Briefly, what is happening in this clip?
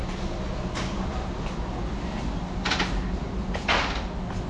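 Warehouse store ambience.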